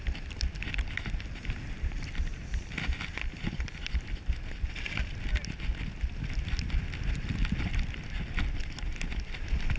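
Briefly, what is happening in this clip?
Head skis scraping and hissing over packed snow.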